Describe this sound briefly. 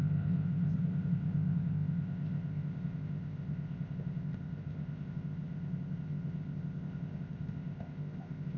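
KiHa 85 series diesel express railcar running at speed, with wheels rumbling on the rails.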